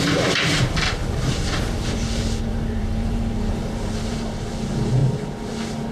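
Bedding rustling as a person rolls over in bed, loudest for about a second near the start. A low steady hum comes in about one and a half seconds in.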